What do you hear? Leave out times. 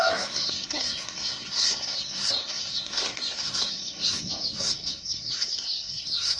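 Chickens clucking.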